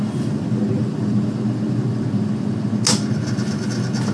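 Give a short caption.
Whirlpool top-load washing machine humming steadily as it starts up, its drain motor having pulled the brake-release lever.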